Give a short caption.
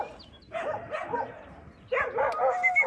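Dogs whimpering and whining in short wavering bouts from inside a pet carrier.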